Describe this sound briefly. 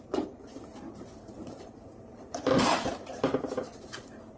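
A cat moving about in cardboard boxes: a light knock.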